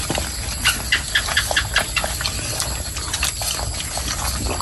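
Several puppies eating together from a metal bowl: lapping and chewing, a busy run of small irregular clicks and smacks, thickest from about one to two and a half seconds in.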